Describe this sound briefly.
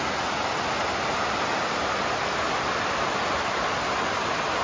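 Rushing white water of river rapids and a wide cascading waterfall.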